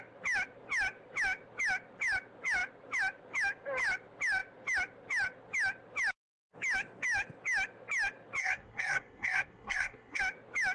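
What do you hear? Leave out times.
See-see partridge calling.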